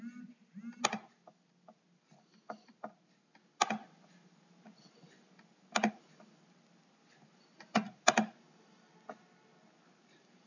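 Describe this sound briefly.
Clicking at a computer.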